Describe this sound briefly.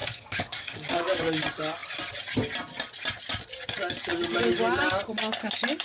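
A cornstarch mixture being stirred briskly in a stainless steel bowl, with rapid clicking and scraping against the metal.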